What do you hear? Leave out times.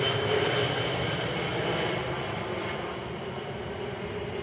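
Boeing 747-400's four Rolls-Royce RB211 turbofans passing low overhead on landing approach.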